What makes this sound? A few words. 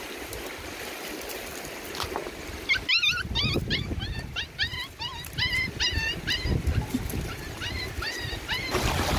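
animal calls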